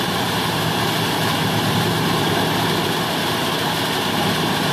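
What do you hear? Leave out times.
Eschlböck Biber 92 truck-mounted wood chipper running steadily while chipping wood, a steady engine-and-drum drone with no big changes in load.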